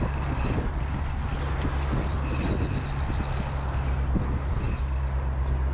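Wind buffeting the microphone in a steady low rumble, with sea waves splashing.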